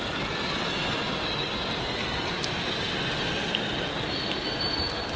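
Large 1/8-scale RC Liebherr mobile crane driving, its drive making a steady high whine over a dense, even rumble.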